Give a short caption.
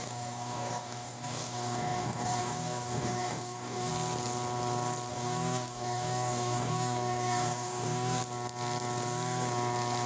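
EUROPA HILT EH4300 (TB43) two-stroke brush cutter running at high revs, its nylon trimmer line whipping through overgrown grass: a steady buzz over a hiss, with small changes in engine speed now and then.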